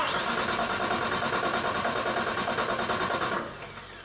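Electric starter motor cranking a diesel engine under load, with a fast, even pulse from the engine turning over. It cuts in suddenly, runs for about three and a half seconds, then is released and winds down.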